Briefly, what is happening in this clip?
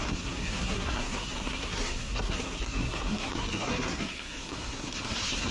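Nukeproof Mega enduro mountain bike descending a dirt forest trail: steady rush of tyre and wind noise, with frequent clicks and knocks as the bike rattles over roots and stones.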